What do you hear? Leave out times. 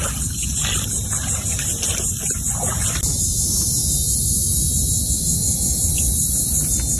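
Footsteps wading through shallow swamp water, with irregular sloshes and splashes, over a steady high-pitched insect chorus.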